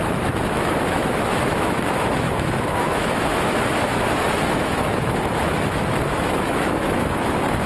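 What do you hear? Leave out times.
Steady, loud rush of wind over the onboard camera microphone of an RC FPV plane in flight.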